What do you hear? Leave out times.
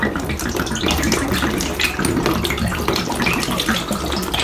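Radiator water trickling out of a towel-rail radiator's valve as the fitting is undone.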